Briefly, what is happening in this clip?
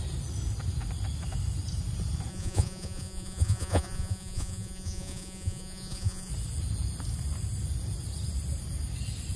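Insects chirring steadily in a high, finely pulsing drone over a constant low rumble, with a few faint clicks.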